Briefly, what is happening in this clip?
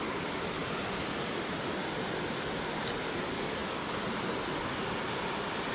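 Steady rush of a rocky mountain creek cascading over boulders.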